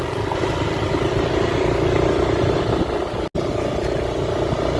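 Steady engine hum and road noise of a small motor vehicle, heard from aboard while riding. It cuts out for an instant about three and a half seconds in.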